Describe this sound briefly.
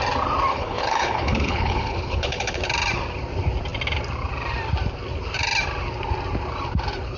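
A large flock of sandhill cranes calling all at once, many overlapping rolling, rattling bugle calls in a continuous chorus.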